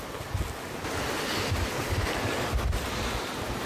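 Steady rushing of river water, with wind buffeting the microphone in irregular low rumbles.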